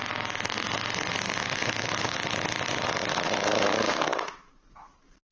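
A woman's long fart, rapidly rattling, swelling to its loudest about three and a half seconds in and then dying away.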